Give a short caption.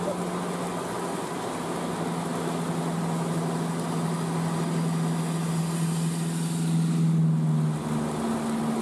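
Traffic in heavy rain: a steady hiss of rain and tyres on the wet road.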